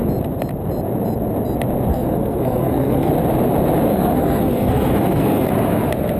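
Wind rushing over the microphone of a foot-mounted GoPro Hero2 in its housing during paraglider flight: a loud, steady, low rushing noise of airflow.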